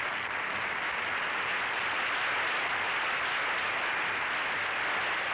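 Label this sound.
applause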